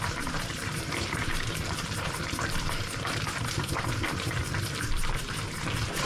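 Meat and onions stewing in their juices in a kazan, bubbling and crackling steadily with many small pops and a few louder ticks.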